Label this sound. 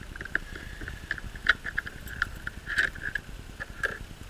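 padlock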